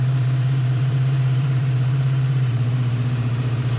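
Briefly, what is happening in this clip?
Ford Mustang engine running at idle, heard up close under the hood as a loud, steady hum.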